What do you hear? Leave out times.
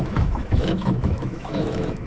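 Wind buffeting the microphone and water moving against a small fishing boat's hull, an uneven low rumble with scattered knocks and clicks.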